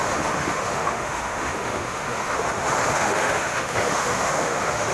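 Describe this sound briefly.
Sea waves washing in at the shoreline.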